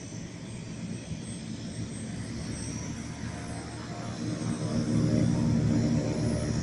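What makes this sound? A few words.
airplane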